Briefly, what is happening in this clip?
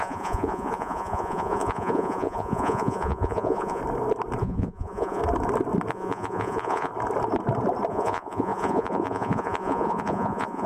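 Shallow surf heard underwater: a steady, muffled rushing and surging of water over rocks, with constant crackling and clicking.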